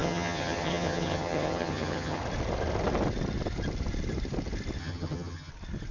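Motorcycle running while being ridden, with heavy wind rumble on the microphone. The sound eases a little near the end.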